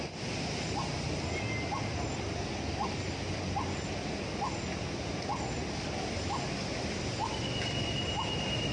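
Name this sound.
bird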